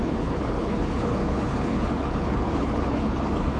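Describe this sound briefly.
Large car ferry's engines and machinery running: a steady low rumble with a humming tone that drops out and comes back several times.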